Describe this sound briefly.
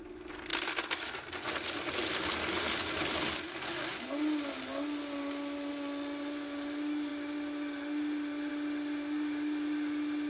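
Vitamix 5200 blender crushing a jar of ice and whole citrus at high speed.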